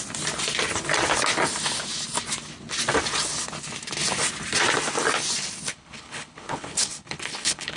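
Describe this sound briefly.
Large handmade junk journal's heavy, grungy paper pages rustling and crinkling as they are turned by hand.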